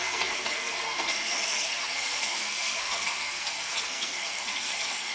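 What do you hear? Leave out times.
Large vertical band saw running and sawing through timber: a steady, hissing rasp of the blade in the wood over the machine's drone.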